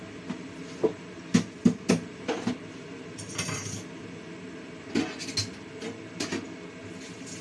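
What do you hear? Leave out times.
Water with pork trotter and chicken pieces boiling in a wok over a gas burner.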